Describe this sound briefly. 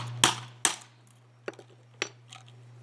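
Claw hammer striking an adjustable wrench that grips a small clear plastic piece against concrete, breaking open the Magic 8 Ball's plastic window housing. Eight sharp metal-on-metal blows.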